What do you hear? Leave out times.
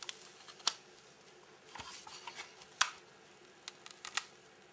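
Thin plastic membrane keypad film being slowly peeled off a microwave control panel, its adhesive layer letting go in irregular crackles and sharp snaps, with the film crinkling as it bends.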